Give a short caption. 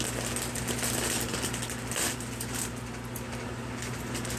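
A plastic poly mailer bag crinkling as it is handled and opened by hand.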